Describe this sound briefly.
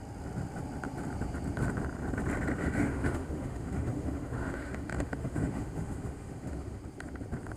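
Motorcycle on the move, heard from the rider's position.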